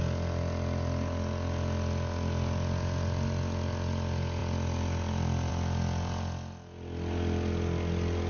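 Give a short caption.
Small Honda four-stroke outboard motor running steadily at speed, pushing an inflatable dinghy through the water.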